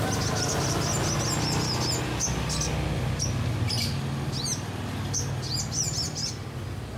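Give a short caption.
Caged little spiderhunter (sogok ontong) giving clusters of sharp, high chirps several times.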